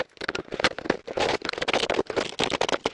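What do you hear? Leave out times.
Hand work on laser-cut wooden box parts: irregular scraping in short bursts with many sharp clicks.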